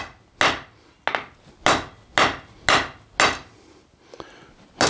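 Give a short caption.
Blacksmith's hand hammer striking a hot bar of 5/8-inch S7 tool steel on an anvil, drawing out a short point.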